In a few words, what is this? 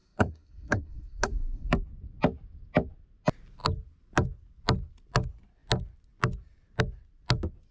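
hatchet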